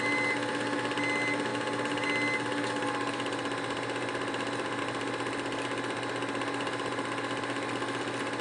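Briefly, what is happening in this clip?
Steady mechanical whirring of a film projector running a home-movie reel.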